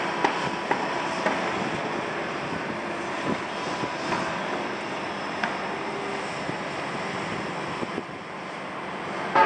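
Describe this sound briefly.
Steady city noise heard from high above the streets, mainly a constant hum of distant traffic.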